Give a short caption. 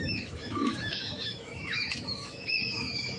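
Small birds chirping and calling over and over, short high notes and brief glides, over a steady low outdoor background.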